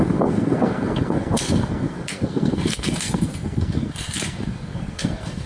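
The fading echo of a .308 rifle shot, then a scatter of sharp cracks and clicks: distant shots from other rifles on the range.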